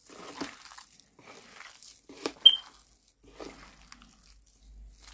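A hand squeezing and kneading a soft mashed-potato croquette mixture in a bowl: a string of faint squishes and crunches, roughly one or two a second, with one sharper click a little under two and a half seconds in.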